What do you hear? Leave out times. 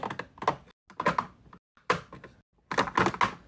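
Small plastic blush jars and compacts clacking and tapping against each other and a clear acrylic organizer drawer as they are set in place: a string of short clicks in little clusters with brief pauses between.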